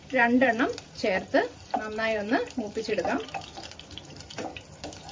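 Sliced green chillies sizzling in hot oil in a saucepan, stirred and scraped with a wooden spatula.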